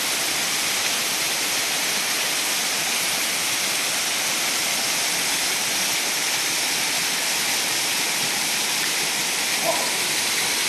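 Steady rushing of a waterfall pouring down a rock face into a pool.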